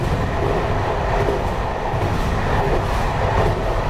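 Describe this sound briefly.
Train running steadily along the track, heard from inside: a continuous rumble of wheels on rail.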